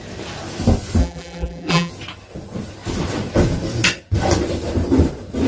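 Wooden flat-pack table panels being handled during assembly: scuffing and light knocks, with two sharp wooden knocks about one and a half seconds in and about three and a half seconds in, the first the loudest.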